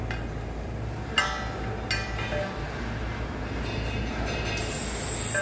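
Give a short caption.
Steady hum of idling welding equipment.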